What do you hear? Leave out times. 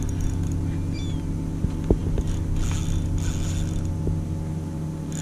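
Spinning reel worked against a hooked fish that is fighting hard: a steady mechanical gear hum, broken several times by short irregular bursts of ratcheting.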